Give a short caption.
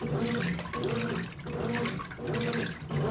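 Brastemp 16kg BWK16 top-loading washing machine washing a queen-size comforter.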